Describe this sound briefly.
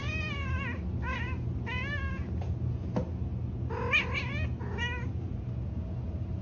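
Domestic cat giving a string of short meows, about fifteen in all, each rising and falling in pitch, with pauses between them, over a steady low hum.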